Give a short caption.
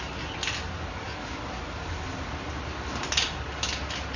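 Scattered light clicks and knocks of small plastic toys being handled and bumped by a toddler, a few irregular taps over a low steady hum.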